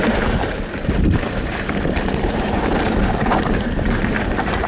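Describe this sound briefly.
Mountain bike riding down a dirt trail: tyres rolling on dirt and the bike rattling.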